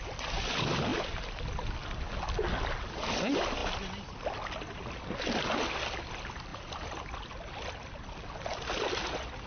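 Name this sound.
water splashing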